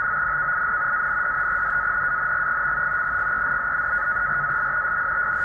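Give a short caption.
NAVTEX data broadcast from a Tecsun PL-365 receiver's speaker, tuned to upper sideband: a steady, unbroken high-pitched data tone. It is a live NAVTEX transmission being received and decoded.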